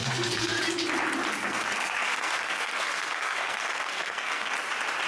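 An audience clapping steadily, with many hands together. A voice is heard briefly under the clapping in the first second.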